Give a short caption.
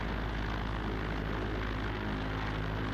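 Propeller aircraft engines droning.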